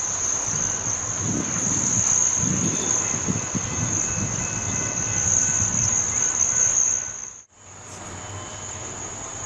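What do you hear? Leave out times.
Steady high-pitched chorus of insects, with an uneven low rumble underneath.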